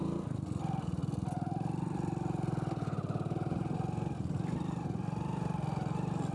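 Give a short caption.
Hero Splendor's small single-cylinder four-stroke engine running as the motorcycle rides along a dirt trail, its pitch wavering up and down with the throttle.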